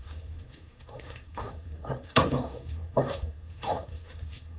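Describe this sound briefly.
Wooden spatula stirring carrots, onion and tomato in a frying pan: a string of soft, irregular scrapes and taps against the pan over a faint low hum.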